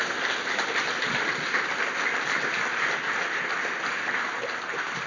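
Audience applauding steadily after a talk, the clapping tailing off near the end.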